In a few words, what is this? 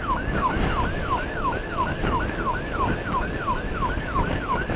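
siren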